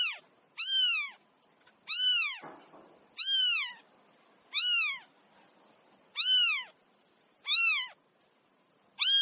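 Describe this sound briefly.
A cat meowing over and over.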